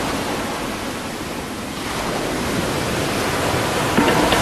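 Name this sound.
ocean waves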